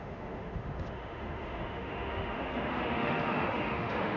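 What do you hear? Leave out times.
Engines of a formation of military aircraft flying over, a broad rumble that builds steadily louder as they approach, with a faint, slowly falling whine.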